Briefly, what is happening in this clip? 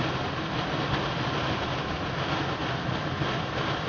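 Passenger train running at speed, heard from inside the carriage.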